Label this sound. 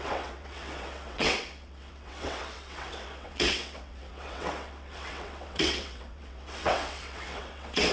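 punching bag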